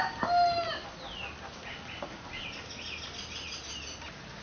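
A rooster's crow ends in a falling note within the first second. Smaller birds then chirp faintly.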